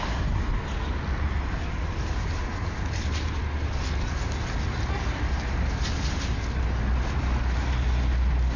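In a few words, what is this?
lettuce leaves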